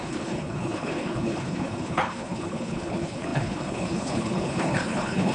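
Steady low mechanical drone inside an airport jet bridge, with a few faint clicks from people walking along it.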